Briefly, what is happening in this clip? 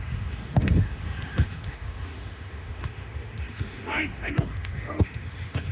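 Grass volleyball rally: sharp slaps of hands and forearms on the ball as players pass, set and hit, several times over.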